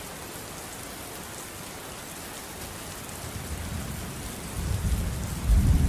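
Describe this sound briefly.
Steady hiss of monsoon rain.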